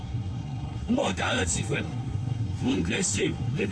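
A man's voice speaking in two short stretches, about a second in and again near three seconds, over a steady low rumble of street traffic.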